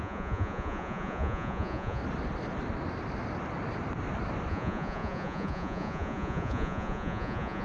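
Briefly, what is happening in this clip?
Whitewater rapids rushing loudly and steadily around a kayak running them, with water hitting the microphone.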